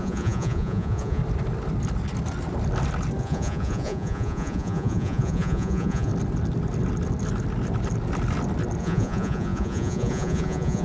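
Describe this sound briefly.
Vehicle engine and tyre noise heard from inside the cabin while driving on a wet gravel road, a steady rumble whose engine pitch drifts up and down with the revs, with a few brief knocks.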